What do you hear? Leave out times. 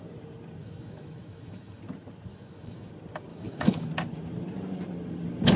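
Low steady rumble of a car, with a few sharp knocks.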